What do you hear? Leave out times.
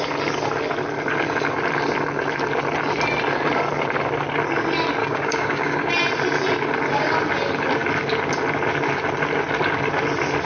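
A large pot of bean and vegetable soup at a steady boil, the water bubbling evenly throughout.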